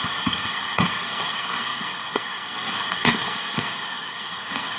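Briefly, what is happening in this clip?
Keystrokes on a computer keyboard: a few faint taps.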